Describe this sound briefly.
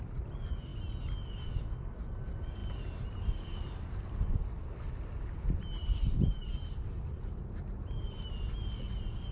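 Low, steady rumble of wind on the microphone while fishing from a boat.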